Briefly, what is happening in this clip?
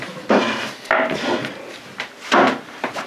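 Pans and kitchen utensils being handled.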